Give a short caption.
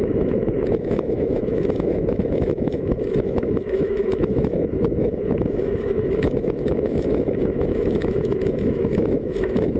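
Wind and road noise picked up by a bike-mounted action camera's microphone while riding a road bike: a steady, loud low rumble with no breaks.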